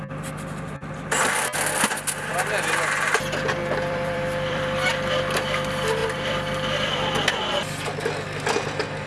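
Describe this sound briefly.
2S7 Pion 203 mm self-propelled gun with its engine running steadily and a constant whine, under repeated metallic clanks and knocks from the shell-loading equipment.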